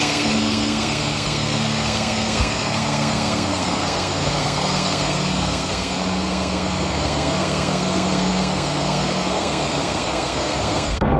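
Steady rushing of a mountain stream cascading over rocks in a narrow gorge, heard up close. The sound changes abruptly just after the start and again near the end.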